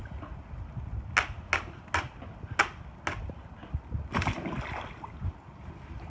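A quick series of sharp taps, about two to three a second, then a short splash of pool water a little after halfway.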